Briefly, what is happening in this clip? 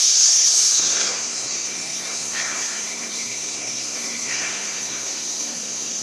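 CNC gantry plasma cutter's torch cutting steel plate, the plasma arc giving a loud, high-pitched hiss. The arc runs in two stretches.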